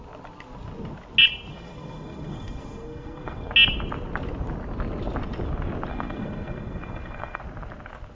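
Bicycle riding over a rough track: tyres rumbling, the bike rattling and wind buffeting the microphone. Two short, high squeaks cut through, about two seconds apart.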